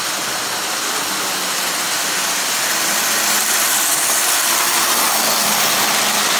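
O gauge three-rail model train, a Santa Fe-painted diesel pulling aluminum passenger cars, rumbling along tubular tinplate track. It gets louder about three and a half seconds in as it passes close by.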